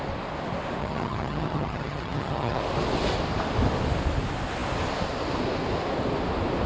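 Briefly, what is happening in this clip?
Ocean surf breaking and washing over a rocky lava shoreline in continuous surges, with wind buffeting the microphone.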